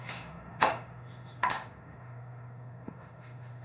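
Cooking utensils clattering against metal cookware, a spatula and a ghee brush handled at an iron tawa and a small steel bowl: a few sharp knocks, the loudest about a second in and a double knock shortly after, over a steady low hum.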